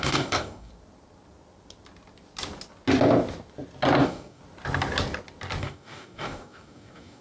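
Hands handling control wires and plastic push-button contact blocks on a wiring board: a handful of separate knocks and clicks, the loudest about three seconds in.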